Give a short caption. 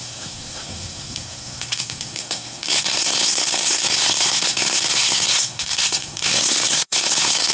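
High-voltage arc from a voltage multiplier driven by a ZVS driver through a current-limiting resistor, jumping the gap between a drill-bit electrode and a probe.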